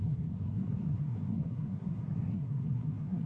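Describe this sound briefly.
Steady low rumble of outdoor background noise with no distinct events, and a faint thin hum running through it.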